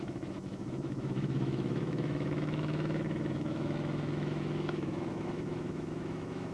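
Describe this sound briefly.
Motorcycle engine accelerating away, its pitch rising.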